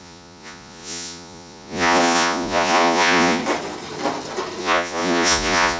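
Inflated latex balloon rubbing and squeaking under the fingers as its neck is stretched and knotted, a run of scratchy strokes starting about two seconds in.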